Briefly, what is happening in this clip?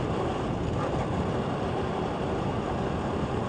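Steady engine and road noise from a vehicle travelling along a paved road, with a few brief faint clicks.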